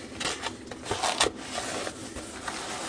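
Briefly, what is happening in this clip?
Clear plastic bag around a diamond painting canvas crinkling and rustling as it is handled, in a string of short crackles.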